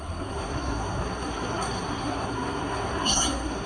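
Steady noise of a road vehicle going by, with a low rumble, and a brief high chirp about three seconds in.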